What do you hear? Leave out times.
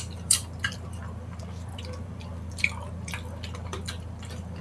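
Close-up wet eating sounds of spicy chicken feet eaten by hand: scattered short smacks, sucks and squelchy chewing clicks.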